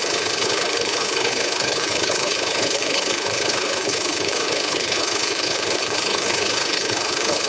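1959 National 35 mm cinema projector running steadily, the even mechanical noise of its motor and film-transport mechanism.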